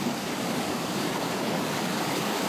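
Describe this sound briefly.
Ocean surf washing up over the sand at the waterline.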